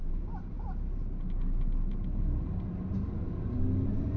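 Diesel engine of a Hino KL-HU2PMEK city bus running under way, rising in pitch and getting louder from about two seconds in as the bus accelerates.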